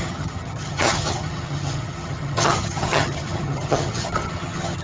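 Steady low room hum with several soft, irregular knocks and clicks, like objects being handled or set down.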